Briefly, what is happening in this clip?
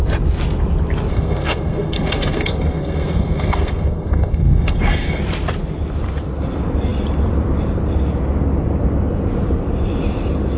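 A low steady rumble of wind on the microphone.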